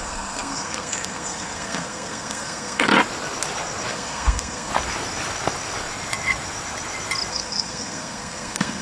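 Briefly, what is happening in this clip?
Insects calling steadily in a high, pulsing chorus.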